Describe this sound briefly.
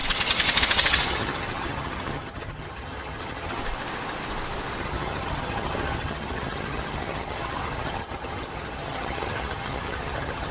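Jet airliner's engines running loud as it rolls down the runway, a heavy rumble that rises and falls unevenly.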